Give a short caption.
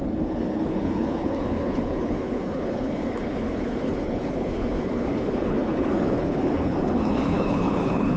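Audi A6 e-tron concept electric car driving: a steady rush of tyre and road noise.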